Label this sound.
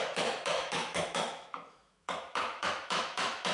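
mallet and chisel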